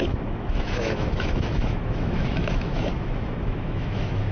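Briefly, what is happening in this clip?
Steady background hiss and low rumble, with a few sharp clicks and knocks scattered through it.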